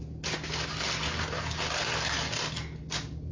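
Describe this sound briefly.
Hand rubbing and scraping inside a round metal baking pan while preparing it, an irregular run of short scraping and rustling strokes with a couple of brief pauses.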